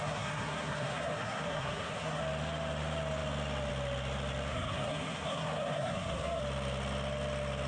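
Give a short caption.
Kubota L5018 SP tractor's diesel engine running under load as it pulls a rotary tiller through a flooded paddy. Its engine speed rises and falls slowly.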